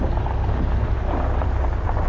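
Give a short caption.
Car driving on a country road: a steady low rumble of tyres and engine.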